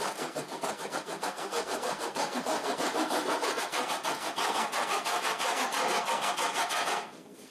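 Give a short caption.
Small hand tenon saw cutting across a wooden board at a tenon shoulder. A short run of strokes, a brief pause.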